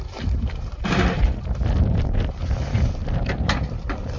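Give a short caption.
Work sounds from hand masonry with stone blocks and cement: scattered knocks and scrapes over a steady low rumble, with a few louder bursts.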